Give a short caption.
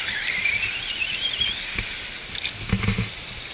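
Electric motor and gearbox of an Axial Wraith RC rock crawler whining as it drives through a shallow stream over water splashing.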